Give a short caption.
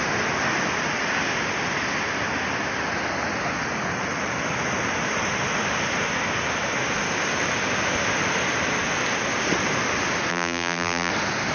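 Steady rush of sea surf breaking and washing along the shore below.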